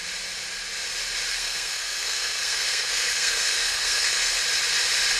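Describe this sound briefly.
Air and road rush over a camera mounted on the front bonnet of a Porsche 911 (996) driving at speed.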